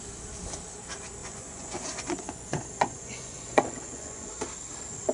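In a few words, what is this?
hive frames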